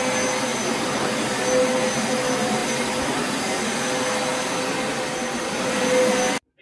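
Upright carpet cleaner running over carpet: a steady motor whine with a constant pitched hum. It cuts off abruptly near the end.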